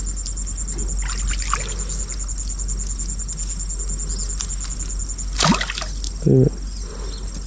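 Steady, high-pitched insect chorus, finely pulsed, with one brief sharp sound about five and a half seconds in.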